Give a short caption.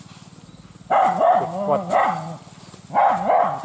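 Hunting dog barking in quick runs of short, sharp barks, about fifteen in all.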